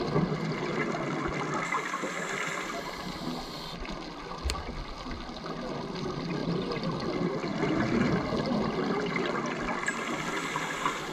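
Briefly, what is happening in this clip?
Scuba diver breathing through a regulator underwater.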